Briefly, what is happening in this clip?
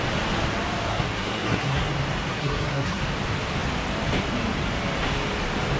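Steady rushing noise of water running through the water slide and wind, with faint distant voices.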